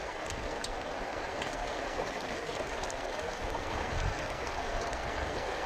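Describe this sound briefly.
Steady rush of a stream or river flowing.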